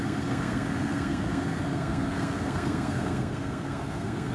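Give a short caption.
Several diesel tractor engines running steadily with a constant drone and a few held low tones, without revving.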